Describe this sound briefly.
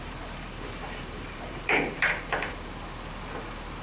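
Scattered small clicks and taps as a paddleboard side fin is fitted and its set screws are driven with a screwdriver into the threaded plastic of the fin box. There are about a dozen short, irregular clicks, the loudest late on.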